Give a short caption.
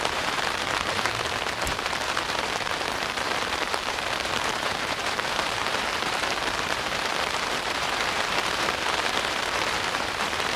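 Steady rain falling on an umbrella overhead, a dense, even patter of drops.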